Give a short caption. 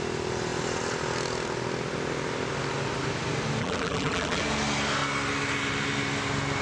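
A motor vehicle engine running over a steady background of road noise.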